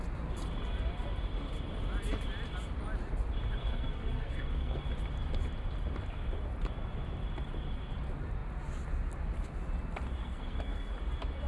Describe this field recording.
Walking through the Park, Construction site noise, traffic sound, Binaural recording, Zoom H6+ Soundman OKM II